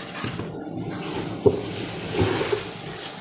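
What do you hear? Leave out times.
Cardboard box and plastic packaging rustling and scraping as they are handled.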